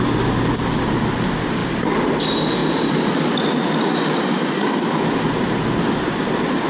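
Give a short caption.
Tennis balls bouncing and knocking on a hard indoor court, each sharp knock ringing briefly in the large hall. Several short, high squeaks of tennis shoes on the court surface come between them.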